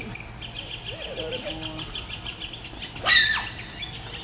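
Crickets chirping in a fast, even, high-pitched pulse, then a short, loud, high-pitched squeal that sweeps up and falls away about three seconds in.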